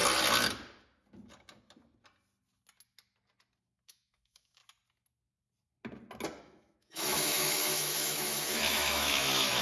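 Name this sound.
cordless ratchet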